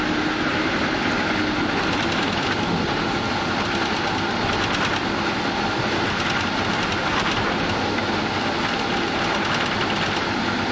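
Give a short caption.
Steady cabin noise inside a Boeing 767-300ER slowing after landing and rolling off the runway: engine hum and rushing air at an even level, with a few faint steady tones.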